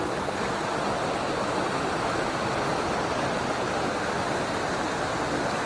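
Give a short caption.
Small mountain stream rushing steadily over boulders in little cascades, loud and close.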